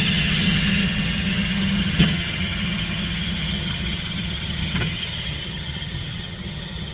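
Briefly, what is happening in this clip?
Kioti CK3510 tractor's three-cylinder diesel engine running with a steady hum, fading as the tractor drives away.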